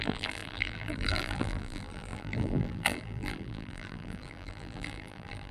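Loose aftermarket front fender on an e-bike banging against the frame in irregular knocks, the loudest about two and a half seconds in, over a steady low rumble of tyres on gravel.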